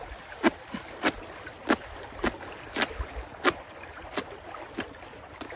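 Feathers being plucked by hand from a mallard duck: a series of short, sharp rips as each pinch of feathers is torn out, roughly every half second, with a short pause near the end.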